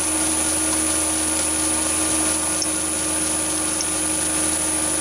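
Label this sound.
metal lathe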